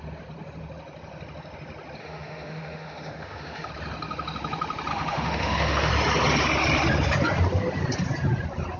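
Scania P400 fire engine's diesel engine running as the truck drives up and passes close by, growing louder to a peak about seven seconds in, then easing off.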